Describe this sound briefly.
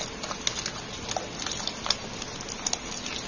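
A small wire whisk beating thick hung curd and powdered sugar in a bowl: a continuous run of quick, irregular clicks and scrapes as the tines strike and drag against the bowl.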